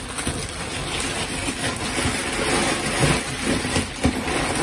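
A plastic bag of costume jewelry rustling and crinkling as it is handled, with a few soft knocks partway through.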